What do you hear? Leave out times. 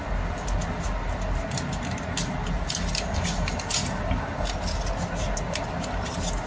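Origami paper crinkling and crackling as fingers pinch and bend a thin point of a folded paper crane: faint, scattered small crisp clicks over a low steady hum.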